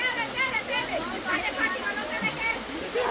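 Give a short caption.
Steady rush of shallow river water.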